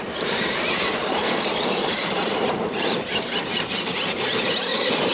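RC monster truck driving on loose dirt: its motor whine rises and falls with the throttle over the rasp of the tyres scrabbling in the dirt, loudest near the end.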